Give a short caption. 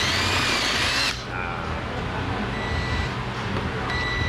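Power drill boring out a seized wheel stud through an over-torqued lug nut, the bit cutting into the stud's threads.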